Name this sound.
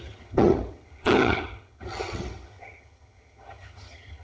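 body thump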